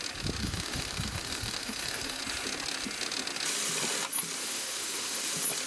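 Aerosol chain lube hissing onto a motorcycle's drive chain as the rear wheel turns, the chain clicking and rattling over the rear sprocket. The hiss grows stronger about three and a half seconds in.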